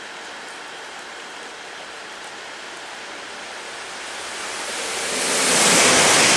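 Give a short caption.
E7/W7-series Shinkansen train passing through the station at speed without stopping.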